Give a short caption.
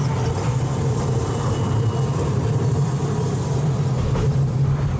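Street traffic on a tramway: cars and streetcars running past, with a steady low engine hum.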